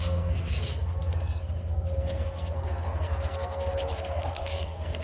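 Leaves and dry grass brushing and scratching against a handheld phone, with scattered small clicks over a steady low rumble.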